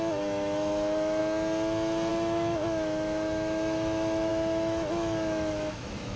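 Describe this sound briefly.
MV Agusta F3 675 three-cylinder engine heard onboard with wind rush.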